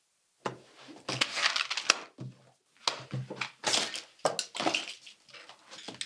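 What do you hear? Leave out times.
Rummaging through a cloth tote bag on a table.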